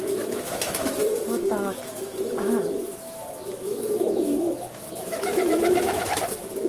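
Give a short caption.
Pigeons in a loft cooing continuously, many low coos overlapping and rising and falling in pitch.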